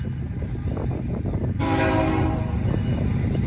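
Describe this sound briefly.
Multi-chime air horn of an approaching freight train's lead locomotive, CN ES44DC 2235, sounding for a grade crossing. It gives a long blast, a short one and another long one. A low rumble runs underneath.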